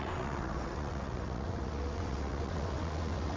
Berlin: Vermessungspunkt Maybachufer / Bürknerstraße - Klangvermessung Kreuzkölln ::: 23.01.2012 ::: 11:06